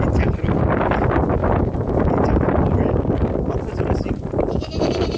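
Goats bleating in a pen, over dense knocking and shuffling noise.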